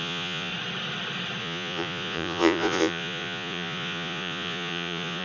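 LEGO train cars rolling past on plastic track, a steady whirring rattle, with a quick run of sharp clicks about two seconds in.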